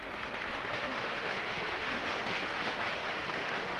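Crowd applauding, swelling over the first second into steady, dense clapping.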